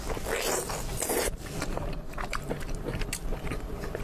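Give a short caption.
Close-miked eating sounds: biting into and chewing a chunk of sauce-glazed braised pork belly, a rapid, irregular run of sticky clicks and crackles.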